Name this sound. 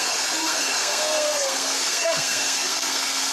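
dog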